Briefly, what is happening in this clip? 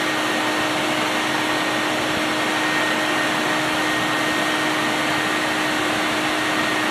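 Vintage Electrolux Ultralux XL vacuum cleaner running steadily, a constant motor hum with a high whine, as its dusting brush on the hose works over a wooden cabinet.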